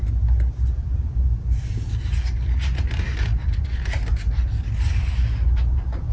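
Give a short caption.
Pages of a hardback picture book being turned and handled: soft paper rustles, swishes and little scratchy clicks over a faint steady low hum.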